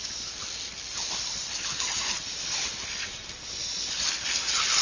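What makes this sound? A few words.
sprinkler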